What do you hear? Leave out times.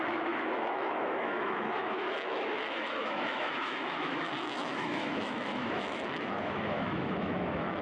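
F-22 Raptor's twin Pratt & Whitney F119 turbofan engines at high power during display manoeuvres overhead: loud, continuous jet noise that swells and shifts in tone as the aircraft turns.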